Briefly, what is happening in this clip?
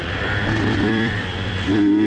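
Dirt bike engine revving hard and climbing through the gears, its pitch rising and dropping in waves.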